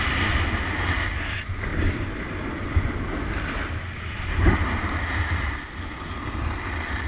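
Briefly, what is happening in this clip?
Edges carving across groomed snow, a hiss that swells and fades with each turn, over wind rumbling on the microphone.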